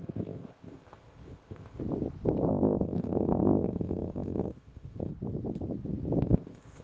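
Footsteps crunching on gravel with wind buffeting the microphone, in irregular loud rushes that are heaviest in the middle.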